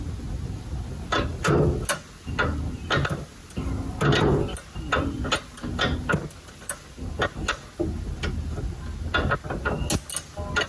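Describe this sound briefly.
Irregular clicks and knocks, some light and a few louder and fuller, at uneven intervals with no steady rhythm.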